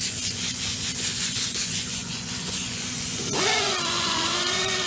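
Small mini buffer polishing clear coat with compound: a steady rubbing hiss, then a wavering motor whine that rises in pitch about three and a half seconds in.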